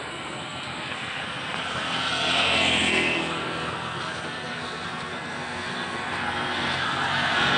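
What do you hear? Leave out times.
Road traffic passing on a highway: cars and a motor scooter drive by one after another, each swelling and fading with engine and tyre noise.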